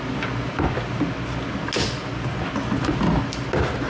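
A few sharp, separate clicks and knocks, about four in four seconds, from parts and tools being handled, over a low steady hum.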